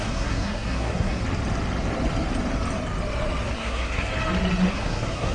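Steady low rumble of indoor background noise, like building ventilation, with faint distant voices in the background.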